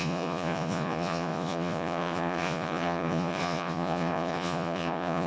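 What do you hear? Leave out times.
2013 Doosan DX300LC-3 excavator's diesel engine running steadily as the machine travels on its steel crawler tracks, with frequent clanking and clicking from the tracks.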